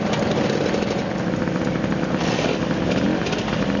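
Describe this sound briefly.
Small engines of vintage motor scooters and motorcycles running as they ride slowly past in a line.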